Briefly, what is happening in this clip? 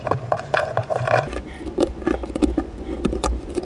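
Small plastic parts handled, with many irregular clicks and rattles and a few low thumps.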